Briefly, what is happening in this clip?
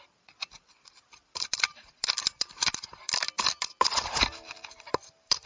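A meerkat digging right at the microphone: its claws scrape the ground and grit crackles and patters against the camera.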